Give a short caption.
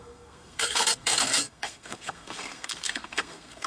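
Stainless-steel wood-stove chimney pipe sections clinking and knocking against each other as they are handled.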